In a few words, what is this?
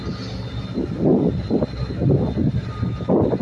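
boat engine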